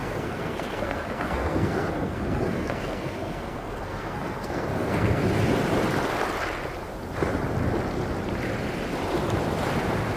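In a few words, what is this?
sea waves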